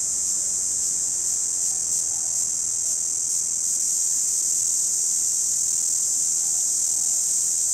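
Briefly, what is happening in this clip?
Orange cicada singing.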